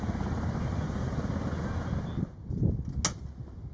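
Loud steady drone of an aircraft turbine engine, stopping abruptly about two and a half seconds in. Then two sharp clicks under a second apart.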